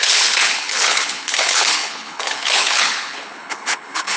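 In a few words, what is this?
grocery bag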